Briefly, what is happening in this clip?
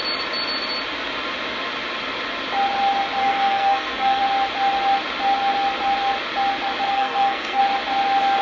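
Morse code (CW) from a vintage National 173 tube communications receiver: a steady beat tone keyed on and off in dots and dashes over shortwave band hiss.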